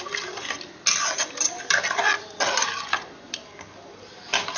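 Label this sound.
stirring spoon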